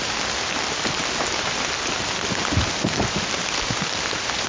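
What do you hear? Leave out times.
Heavy, pouring rain falling steadily.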